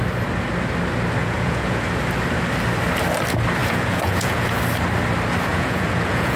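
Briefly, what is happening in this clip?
A magazine page being turned.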